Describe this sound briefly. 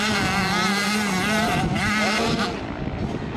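Motocross dirt bike engines revving up and down as the bikes ride around a dirt track, with several engines overlapping at times.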